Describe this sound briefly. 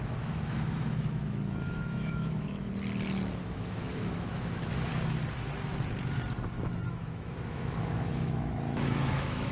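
Interstate traffic passing below: motorcycles, cars and tractor-trailers make a continuous rumble that swells and eases as vehicles go by.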